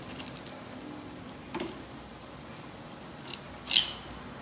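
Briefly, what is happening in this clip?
Scattered clicks and light rustles of a female canary moving in and around her fibre nest cup in a wire cage.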